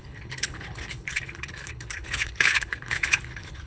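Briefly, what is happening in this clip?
Magic Square MS-02 Light of Peace transforming robot figure being handled and posed: irregular small clicks and light rattles of its parts being moved and set into place.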